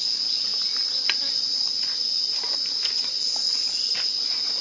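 Insects buzzing steadily, a single unbroken high-pitched tone, with a few faint ticks and rustles from hands handling food and plastic wrapping.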